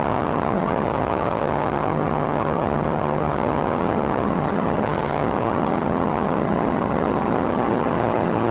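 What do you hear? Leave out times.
RC plane's motor and propeller heard through the onboard camera's microphone, a loud steady drone with heavy wind rush.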